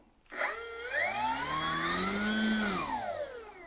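Electric motor and propeller of an FMS PA-18 Super Cub RC model run up on the throttle: a whine that starts about half a second in, rises in pitch to its loudest near three seconds, then winds down as the throttle is pulled back.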